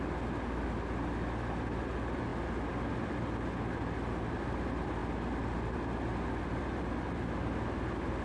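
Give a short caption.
Airbrush spraying paint in hissing bursts.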